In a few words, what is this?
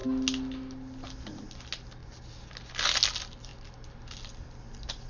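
card pack wrapper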